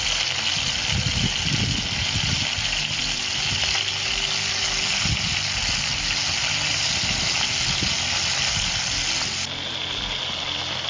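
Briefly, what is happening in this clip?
Pieces of perch and burbot with roe sizzling steadily as they fry in a pan, with a few soft low knocks.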